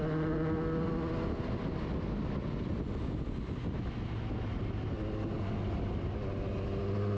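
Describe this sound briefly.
Motorcycle engine heard from the rider's seat, pulling up through the gears.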